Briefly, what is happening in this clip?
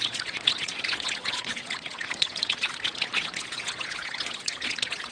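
A thin stream of water pouring from a spout onto flat stones, splashing steadily and trickling off over the rock edge.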